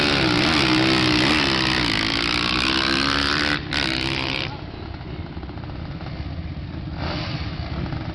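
Dirt bike engines at full throttle launching off a drag-race start, the pitch climbing and dipping through gear changes with a brief drop near four seconds. About five seconds in it cuts off abruptly to a duller, steadier engine noise.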